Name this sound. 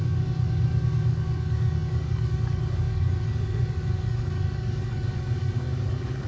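boat engine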